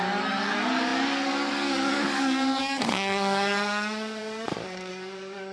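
Classic rally car's engine at full throttle, its pitch climbing steadily as the car accelerates hard. Two abrupt breaks, one past the middle and one about four seconds in, are followed by a steadier, lower note that fades slightly.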